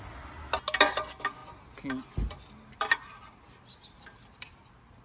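Metal utensils clinking against a cooking pot and dishes: a quick run of clinks about half a second in, a dull thump near the middle, one more clink, then it goes quieter.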